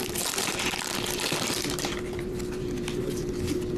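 Foil wrapper of a baseball card jumbo pack crinkling as it is torn open and pulled off the cards, stopping about halfway through; a faint steady hum is left after.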